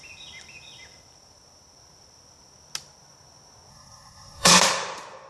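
Homemade gun-cotton (nitrocellulose) shoulder-mounted rocket launcher firing a cardboard rocket: one sharp bang about four and a half seconds in that dies away over about a second. The charge is packed heavy with gun cotton.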